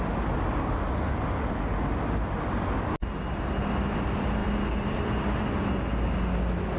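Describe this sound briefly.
Steady traffic noise from passing cars on a city street, with a low engine hum.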